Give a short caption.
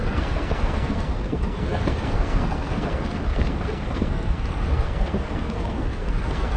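Steady wind rumbling on the microphone over harbour water washing around a rock shelf.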